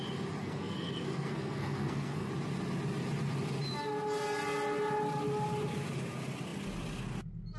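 CC206 diesel locomotive arriving with its engine rumbling and sounding its multi-tone horn, with a long horn blast about three and a half seconds in. Near the end the sound cuts to a different, cleaner horn chord.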